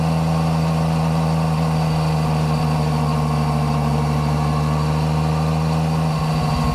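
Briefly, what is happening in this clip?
Yamaha MT-09 Tracer's three-cylinder engine running through an Akrapovič titanium exhaust under way.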